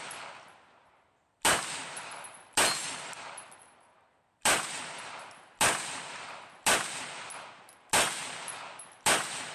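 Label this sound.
pistol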